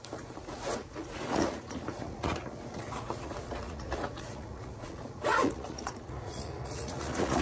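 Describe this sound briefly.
Backpack being packed and zipped: rustling of the bag and things going into it, with zippers drawn several times in short rasps.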